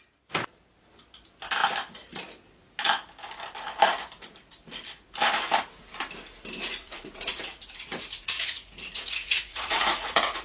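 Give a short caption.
Small hard objects clattering and clinking as they are handled and put away while a room is tidied: many quick, irregular knocks.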